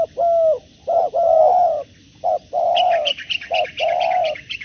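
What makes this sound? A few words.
dove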